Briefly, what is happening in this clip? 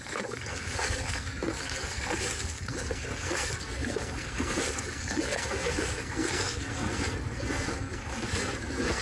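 Footsteps wading through shallow water over a soft, muddy bottom: irregular splashing and sloshing with each stride, over a steady low rumble.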